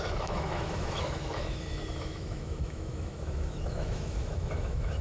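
Wind buffeting the microphone with a steady low rumble, while a Shimano Metanium DC baitcasting reel is wound in, its retrieve whirring faintly.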